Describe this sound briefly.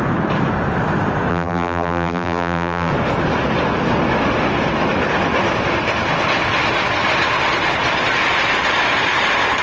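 Jet airliner engine noise.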